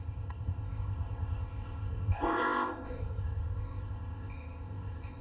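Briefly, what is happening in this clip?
Florida East Coast Railway diesel locomotive's multi-chime air horn sounding for the grade crossing as the train approaches.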